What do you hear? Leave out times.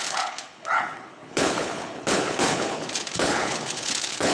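Aerial fireworks going off one after another: sharp bangs of shells bursting, with stretches of dense crackling between them.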